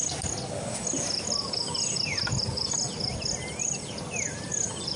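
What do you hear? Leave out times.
Forest ambience: insects shrilling steadily and chirping in fast pulsed trains, with birds calling in short falling notes throughout.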